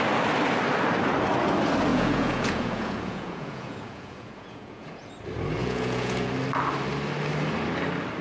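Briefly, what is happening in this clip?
An Izuhakone Railway Sunzu Line electric train passes over the level crossing, its wheels clattering on the rails, while the crossing's warning bell rings steadily.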